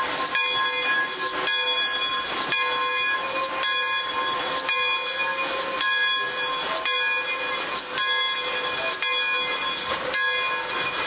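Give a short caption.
Pere Marquette 1225, a 2-8-4 Berkshire steam locomotive, working on the move: a loud, steady steam hiss carrying several held high tones, with regular exhaust beats through it.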